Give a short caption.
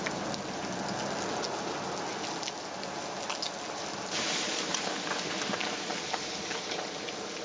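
Wildfire burning through forest brush and timber: a steady crackle and hiss of burning wood.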